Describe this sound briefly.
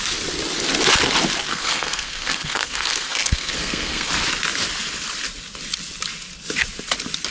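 Dry leaf litter and twigs rustling and crackling under a gloved hand reaching in to pick a red-capped mushroom from the forest floor, with several sharp snaps and crackles along the way.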